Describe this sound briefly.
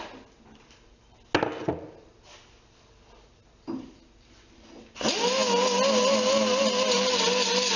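A few short knocks of tools being handled.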